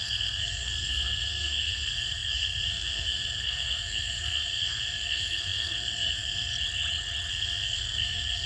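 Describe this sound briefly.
Steady night chorus of crickets and frogs: a dense, continuous high trill is loudest, with several fainter steady trills above and below it, over a low rumble.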